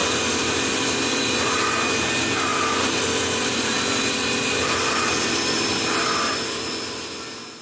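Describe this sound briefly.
CNC vertical milling machine cutting an aluminium plate with an end mill under flood coolant: a steady spindle whine over the hiss of coolant and cutting noise.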